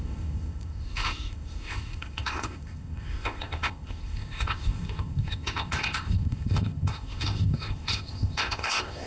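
Metal parts and hand tools clinking, tapping and scraping in irregular short strokes, some with a brief metallic ring, over a steady low hum.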